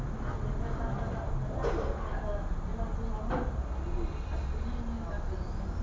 Fundatia Parada, Strada Bucur, Sector, Bucharest, Romania - Parada Foundation Courtyard, Bucharest
Parada Foundation is a Romanian NGO created in Bucharest in 1996 by a French clown, Miloud Oukili. It is part of the Federation of NGOs for children’s protection (FONPC) since 2002.
The aim of the organisation is to help street children and young people as well as homeless families thanks to various services like integration, social assistance, education and socio-professional integration.
This recording was made from the kitchen window of the courtyard at Parada